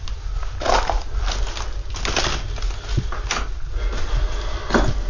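Footsteps on loose rock rubble and gravel, a series of irregular crunching steps.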